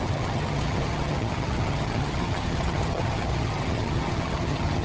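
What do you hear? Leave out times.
Steady hiss of outdoor background noise.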